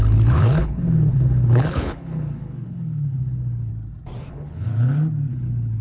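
Dodge Charger Hellcat's supercharged 6.2-litre HEMI V8 running loud through a 3-inch cat-back exhaust with Race Demon mufflers and the active valves removed. It is revved in about three quick blips, rising sharply in pitch and falling back toward idle between them.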